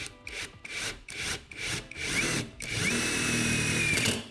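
Metabo SSD 18 LT 200 BL cordless brushless impact driver driving a self-drilling screw into a thin-walled steel tube. For about two seconds it runs in short trigger pulses, about five a second. Then it rises to a steady whine for over a second and stops abruptly.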